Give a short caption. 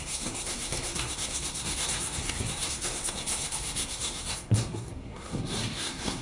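Sandpaper rubbed back and forth in quick strokes over the plastic cable sheaths and entry ports of a fiber optic splice closure, roughening them so the heat-shrink sleeve will seal. There are a few brief lulls between bouts of rubbing.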